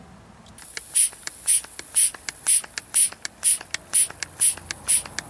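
Mityvac MV8500 hand vacuum pump being squeezed about ten times, about two strokes a second. Each stroke gives a short hiss of air, with small clicks between, as the pump draws vacuum on the brake fluid catch bottle before the bleed screw is opened.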